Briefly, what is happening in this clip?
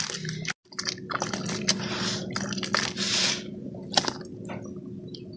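Pure cement being crumbled by hand into a basin of water: dry chunks crackle and break apart, and grit and lumps splash and drip into the water.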